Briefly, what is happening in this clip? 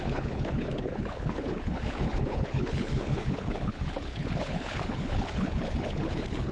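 Water churning and splashing beside a boat as a hooked marlin thrashes at the surface, with wind buffeting the microphone.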